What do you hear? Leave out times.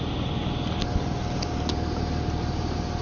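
Steady outdoor background rumble and hiss with a faint steady hum and a few small clicks.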